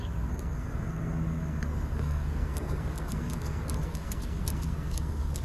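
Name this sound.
motor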